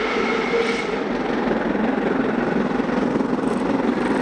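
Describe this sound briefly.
Steam locomotive 44871, an LMS Stanier Black Five 4-6-0, approaching and passing at speed with a train of coaches.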